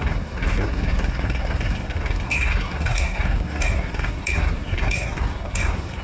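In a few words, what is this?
bird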